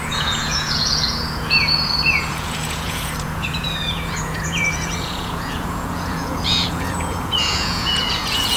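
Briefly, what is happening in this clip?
Outdoor ambience of birds chirping and calling, many short calls throughout, over a steady background hiss.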